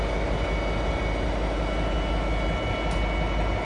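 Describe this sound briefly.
Diesel-electric locomotive, a British Rail Class 57 with an EMD 645 two-stroke V12 engine, running steadily with a low rumble and a constant high whine over it.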